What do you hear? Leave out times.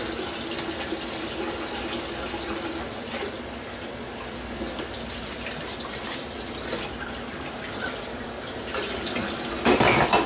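Cutlery clinking against dishes now and then over a steady background hiss.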